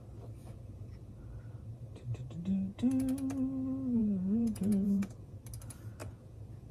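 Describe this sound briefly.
Typing on a computer keyboard.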